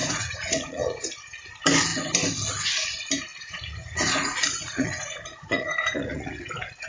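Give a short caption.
A steel ladle stirring mutton curry in a steel pot.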